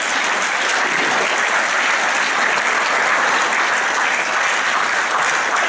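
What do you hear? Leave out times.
A large audience of students applauding, with steady, sustained clapping.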